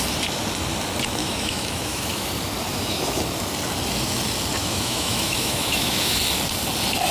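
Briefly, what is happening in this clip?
Thin slices of marbled beef sirloin sizzling as they cook on a hot pan: a steady hiss with scattered small pops and crackles.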